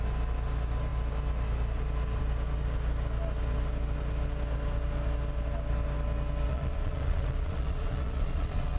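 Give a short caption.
Diesel engine of a truck-mounted knuckle boom crane running steadily to drive the crane's hydraulics during a load test.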